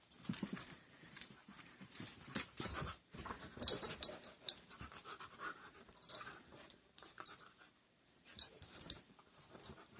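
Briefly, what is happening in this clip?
A rat terrier and a larger mixed-breed dog play-wrestling: panting.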